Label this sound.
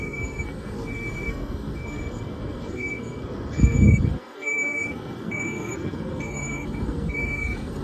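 truck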